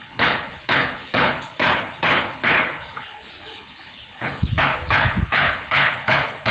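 Repeated sharp knocks, something being struck about twice a second: a run of seven, a pause of about two seconds, then a run of about eight more.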